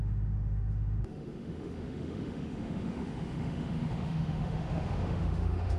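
A Toyota Land Cruiser HZJ75 Troopy driving past on a gravel forest track: its diesel engine and tyres crunching over the dirt, growing louder as it comes by. This is preceded, for about the first second, by a steady low engine drone that stops abruptly.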